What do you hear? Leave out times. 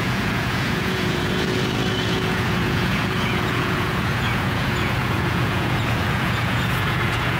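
Distant diesel locomotive of an approaching passenger train, a low steady engine hum, with faint bird chirps over it.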